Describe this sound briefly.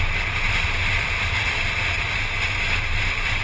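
Steady wind and road noise of a car cruising at speed, picked up by a camera mounted on the hood.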